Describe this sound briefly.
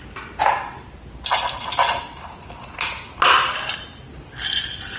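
Small plastic novelty containers being opened and handled and glitter, sequins and beads tipped out of them and a packet into a glass dish.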